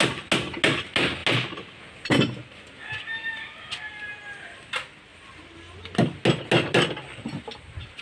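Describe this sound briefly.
Hammer driving nails into the wooden ribs and battens of a boat frame.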